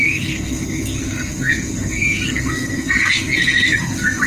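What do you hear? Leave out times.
A drongo singing: a busy run of short whistled notes and scratchy chirps.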